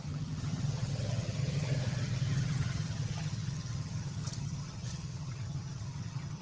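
A motor vehicle's engine passing at a distance: a low pulsing hum that swells about half a second in and slowly fades over the next few seconds.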